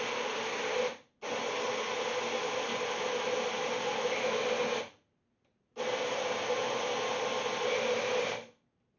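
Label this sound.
blender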